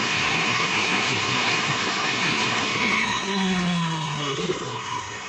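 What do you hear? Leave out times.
Electric mixer running steadily, beating a shea butter lotion mixture.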